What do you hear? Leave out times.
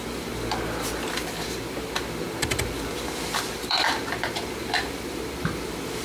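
Hard plastic clicks and clatter as the prop guards and propellers of a Syma X8W quadcopter are handled and fitted on a tabletop. The clicks come irregularly, in small clusters.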